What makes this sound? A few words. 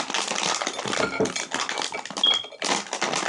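snack bag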